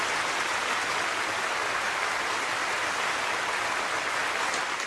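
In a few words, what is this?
crowd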